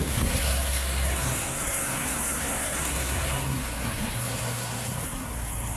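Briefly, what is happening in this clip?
Mahindra 575 DI XP Plus tractor's four-cylinder diesel engine running steadily under load as it pulls a cultivator through dry soil.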